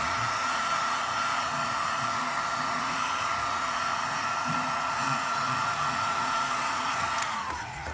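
Heat gun running steadily, a blowing rush with a motor whine, heating a vinyl floor tile to loosen it for lifting. Near the end it is switched off and the whine falls away as the motor winds down.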